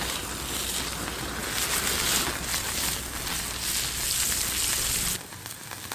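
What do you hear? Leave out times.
Frenched lamb rib chops searing and sizzling on a hot slab over a wood fire.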